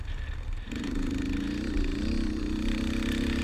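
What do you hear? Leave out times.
Yamaha Raptor 250 quad's single-cylinder four-stroke engine at race pace.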